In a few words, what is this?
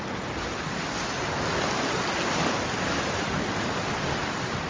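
water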